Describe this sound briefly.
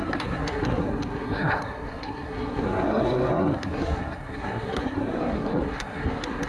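Mountain bike riding fast down dirt singletrack: tyres rolling over dirt and loose rock, with the bike rattling and clicking over the bumps and wind rushing across the microphone.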